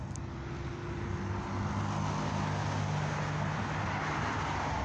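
Motor vehicle going by: a low engine hum and road noise swelling over the first two seconds, then holding steady.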